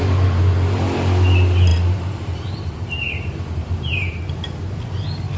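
A motor vehicle's engine rumbling close by, fading away about one and a half seconds in, while a small bird gives several short, high, falling chirps. A few sharp clicks come near the end.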